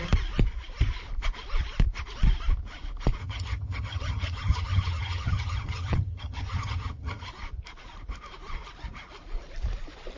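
Handling noise right on the camera's microphone: close rubbing and scraping, broken by several sharp knocks, the loudest right at the start and a last one about two-thirds of the way through.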